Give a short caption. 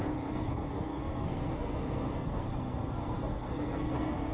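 Braaap ST250's 250cc single-cylinder engine running at a steady cruise while the motorcycle is ridden, its drone holding a fairly even pitch.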